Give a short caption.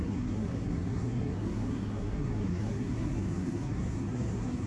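MWM 6.12 TCE six-cylinder turbodiesel of a VW 17.230 EOD bus pulling at steady cruising speed, heard from inside the cabin together with road and wind noise.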